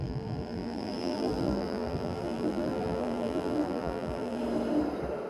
Soundscapes > Urban
voice 14-11-2025 1 tram
Tram, TramInTampere